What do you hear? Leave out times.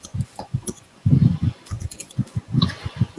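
Irregular clicking of a computer mouse and keyboard picked up close to the microphone, with a few duller knocks among the clicks.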